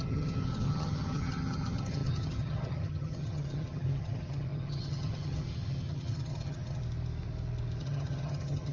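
A fishing boat's motor running steadily: an even low drone with a faint steady whine above it.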